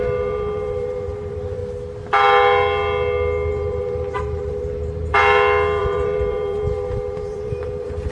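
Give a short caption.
Mission church tower bell tolling slowly.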